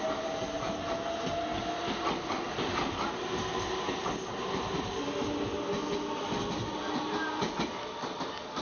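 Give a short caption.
A red Meitetsu electric express train pulls away from the platform. Its motors whine and rise in pitch as it picks up speed, and its wheels clatter in a string of clicks over the rail joints.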